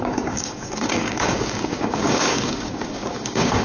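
Plastic shrink wrap being peeled and pulled off a cardboard box, crinkling in irregular short crackles and rustles, the loudest a little past halfway.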